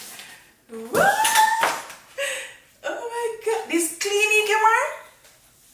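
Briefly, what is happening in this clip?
Cardboard rustling and light knocks as a box lid is lifted off and set aside.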